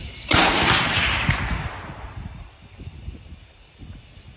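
A single rifle shot from a Rossi RB22M bolt-action .22 WMR about half a second in: a sharp crack followed by an echo that trails off over about a second and a half.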